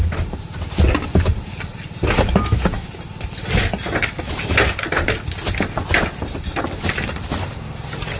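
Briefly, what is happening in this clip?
Roofing work on asphalt shingle roofs: many irregular knocks and taps.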